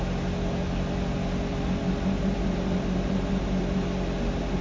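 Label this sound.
bus engine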